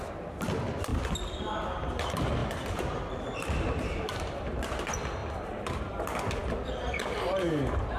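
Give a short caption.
Badminton rackets striking shuttlecocks, sharp clicks from several courts at once, with short high squeaks of court shoes on the hall floor and background voices, all echoing in a large sports hall.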